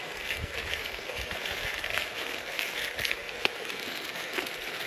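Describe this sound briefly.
Hands packing away camping stove gear.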